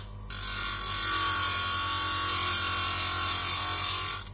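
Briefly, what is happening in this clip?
An 8-inch bench grinder's stone wheel grinding excess weld metal off a metal armour knee cop: a steady, harsh grinding over the motor's hum.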